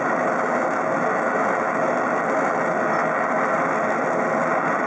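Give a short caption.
Handheld gas torch flame hissing steadily, with slight swells in level.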